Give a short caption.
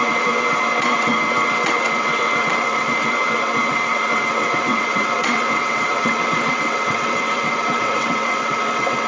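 KitchenAid Professional 5 stand mixer running steadily.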